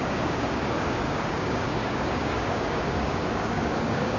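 Steady, even rush of fast-flowing floodwater in a swollen river.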